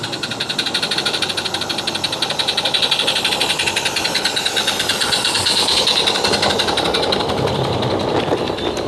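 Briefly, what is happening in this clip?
A 16mm-scale live-steam model tank engine, built on a Roundhouse Billy chassis with a Lady Anne boiler, chuffing rapidly and evenly as it hauls coaches past.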